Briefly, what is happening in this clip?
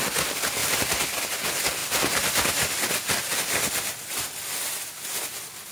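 Thin plastic bag rustling and crinkling as pieces of fish are tossed in flour inside it to coat them.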